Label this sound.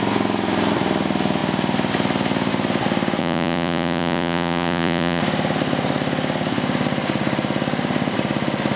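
lawn mower engine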